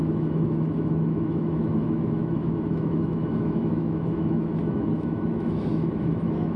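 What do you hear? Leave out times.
Steady cabin noise inside a Boeing 737-800 as it taxis, heard at the wing: a constant rumble from its CFM56-7B engines at taxi power, with a steady low hum running through it.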